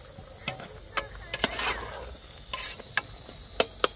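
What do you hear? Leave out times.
Metal ladle clinking and scraping against a metal cooking pot as food is stirred.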